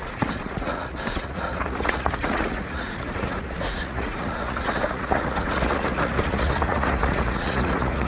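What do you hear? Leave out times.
A mountain bike descending fast over rough ground, heard from an action camera on the rider: wind buffeting the microphone, tyres rolling over dirt and rock, and constant rapid knocks and rattles from the bike.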